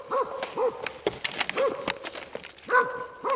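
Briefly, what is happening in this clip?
A hunting dog barking in two runs of short, evenly spaced barks, about five in each run.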